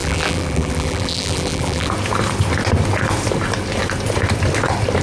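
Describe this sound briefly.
Spoon stirring thick semolina batter with chopped vegetables in a bowl, just after Eno fruit salt has been added. It makes irregular wet squelches and clicks of the spoon against the bowl.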